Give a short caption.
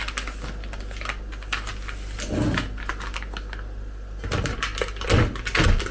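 Groceries being handled and put away: scattered clicks, taps and knocks of plastic containers and packaging set down on a stainless-steel counter.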